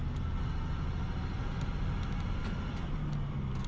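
Box truck driving, heard from inside the cab: steady engine and road noise with a low hum.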